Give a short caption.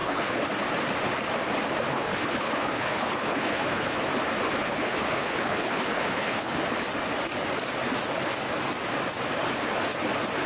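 Mountain stream rushing steadily over rocks.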